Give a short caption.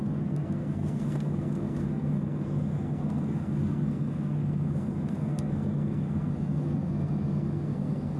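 Steady low drone of an Airbus A319's engines and cabin air heard from inside the cabin while the airliner taxis, holding an even level throughout, with a couple of faint clicks.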